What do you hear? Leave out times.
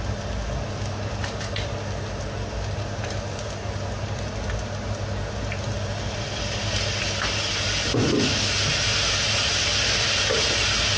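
Food sizzling as it fries in oil in a pan, with a few clicks.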